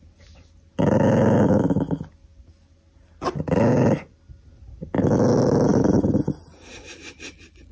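A small poodle growls three times, each growl a second or so long, the third the longest and loudest, as a hand touches its head: resource guarding, warning off the hand from something it won't give up.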